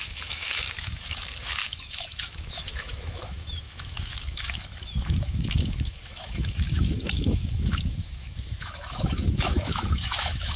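Hands sloshing and splashing in shallow muddy pond water among weeds, with scattered small splashes and a few louder swells of low rumbling.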